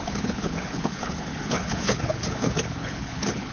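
Irregular light clicks and taps from handling rubber fuel hoses against the car's underside and frame, over a steady low hum.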